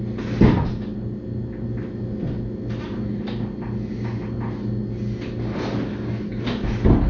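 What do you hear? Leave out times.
Steady low hum of a turning ceiling fan.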